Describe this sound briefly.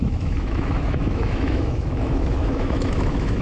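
Wind rushing over a GoPro's built-in microphone as a mountain bike rides a rocky trail, with tyre rumble and a few short knocks and rattles from the bike.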